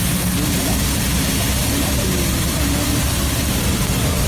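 Chopped onions, tomatoes and spices sizzling in oil on a large flat iron griddle: a steady hiss over a low rumble.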